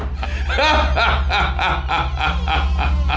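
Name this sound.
laughter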